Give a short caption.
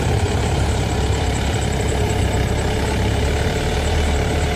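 Diesel engine of an Isuzu Elf 4x4 motorhome running at low speed as the van moves slowly over a rough dirt track; a steady low rumble.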